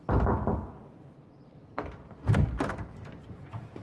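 Knuckles knocking on a closed door: a quick run of about three knocks just after the start, then a few more thumps about two seconds in.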